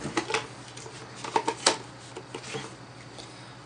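Hard plastic parts of a toy capsule clicking and tapping as they are handled and fitted together, in scattered small knocks with the sharpest just under two seconds in.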